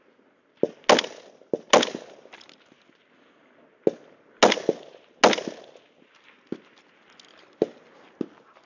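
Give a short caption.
A scoped rifle fired from a bipod: seven sharp shots, mostly in quick pairs, with smaller clicks between them.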